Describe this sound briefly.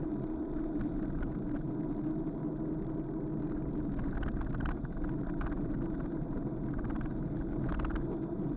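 An engine running steadily.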